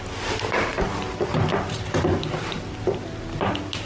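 Irregular light taps and knocks with soft rustling as a kitten bats at and bites a dangling cord next to a wooden cabinet.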